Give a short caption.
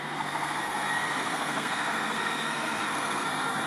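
ScotRail Class 158 diesel multiple unit running.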